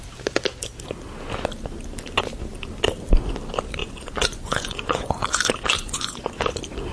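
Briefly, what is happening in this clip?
Close-miked chewing and biting of chocolate: irregular crunches, snaps and wet mouth clicks.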